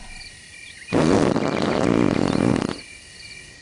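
A loud, rough animal growl lasting about two seconds, starting about a second in, given as the voice of the razorback hog idol, over steady cricket chirping.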